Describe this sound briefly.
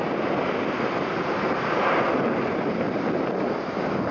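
Jet engines of an Airbus A380 roaring as it climbs out overhead, the roar sliding in pitch as the aircraft passes.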